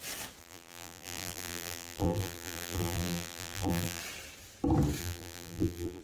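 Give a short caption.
Plastic packaging bag crinkling and rustling as it is handled in a cardboard box, with a few dull knocks.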